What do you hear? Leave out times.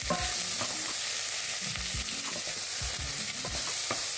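Chopped onions frying in oil in a stainless steel pot, sizzling steadily, while a wooden spoon stirs them with frequent short knocks and scrapes against the pot.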